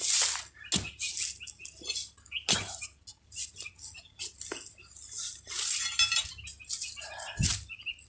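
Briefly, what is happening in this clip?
Metal digging bar striking and scraping into dry, stony soil while sweet potatoes are dug up: a few sharp clinks.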